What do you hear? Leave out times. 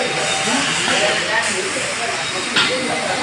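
Sharp metallic taps of a hammer on steel plate.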